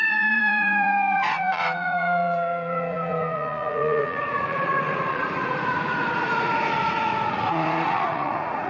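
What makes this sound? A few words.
siren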